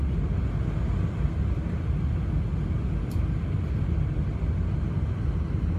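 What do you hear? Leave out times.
Steady cabin noise of a Boeing 747-400 with Rolls-Royce RB211 engines on final approach, heard from a window seat over the wing: a deep, constant rumble of engines and airflow over the fully extended flaps.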